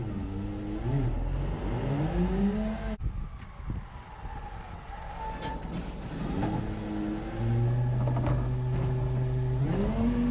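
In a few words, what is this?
garbage truck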